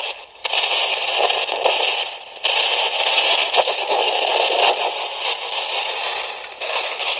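Hiss and crackle of radio static from a Sangean portable radio sweeping the FM band, played through a small speaker via an echo delay box. The static drops out briefly three times.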